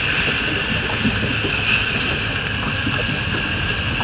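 Steady wind noise on the microphone over the rush of river water around an anchored boat.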